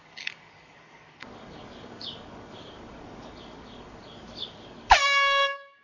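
A loud horn blast about five seconds in: one steady pitch with many overtones, swooping down briefly at the start and cutting off after about half a second. Before it there is faint outdoor background with a few small bird-like chirps.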